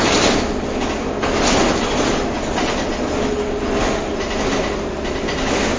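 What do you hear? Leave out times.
Cabin noise inside a moving electric city transit vehicle.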